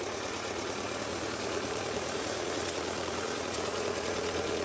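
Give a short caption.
Valmet 86 iD tractor's diesel engine running steadily at low throttle under load while its front blade pushes through brush.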